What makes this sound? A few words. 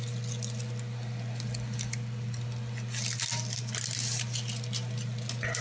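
plastic strip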